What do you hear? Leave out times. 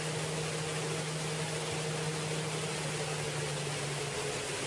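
Bass boat's outboard motor running under way, with a steady rush of wind and water.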